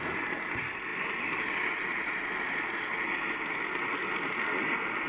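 AM radio tuned to 820 kHz playing through its small speaker: a steady hiss of static over the broadcast, with no high treble.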